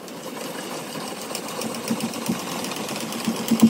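Bridgeport milling machine being cranked by hand, its feed screw moving with faint, irregular mechanical ticks and clicks.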